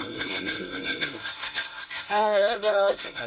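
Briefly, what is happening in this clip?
A man singing a chant in phrases of long, wavering notes, with a handheld rattle shaken steadily in a continuous rasp beneath the voice.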